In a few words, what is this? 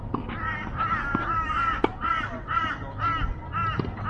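bird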